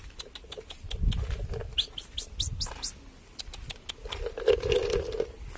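A run of short, high-pitched chirps, with quick rising sweeps bunched about two to three seconds in, among scattered clicks and scuffs.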